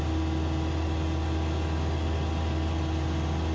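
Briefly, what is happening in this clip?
Single-engine RV-8 propeller plane's engine and propeller in steady cruise, heard from inside the cockpit as an even, unchanging drone.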